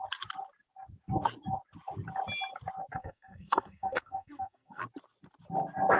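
Indistinct, choppy voice over a video-call connection, breaking up into short fragments with brief dropouts in between.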